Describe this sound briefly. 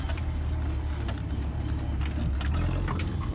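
1975 Jeep CJ5's engine running steadily as the Jeep drives slowly along a rough dirt trail, heard from inside the cab, with scattered short rattles and knocks over the bumps.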